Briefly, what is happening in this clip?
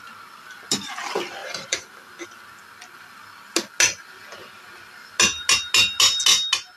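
Metal ladle knocking against the rim and sides of a metal cooking pot during stirring: a few scattered knocks.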